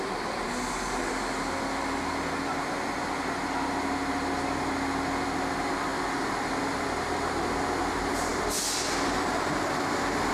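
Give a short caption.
Class 172 Turbostar diesel multiple unit pulling away, its underfloor diesel engines running with steady notes and growing gradually louder as the train accelerates past.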